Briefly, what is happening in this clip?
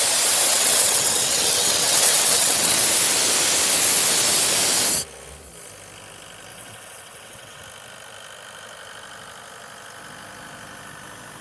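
Atlas Copco portable air compressor running on its John Deere diesel engine, with compressed air rushing out through the service valve and hose in two loud hissing bursts that start and stop abruptly.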